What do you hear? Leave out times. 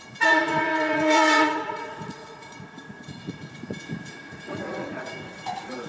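Long Island Rail Road diesel train's horn sounding a series of blasts as it approaches.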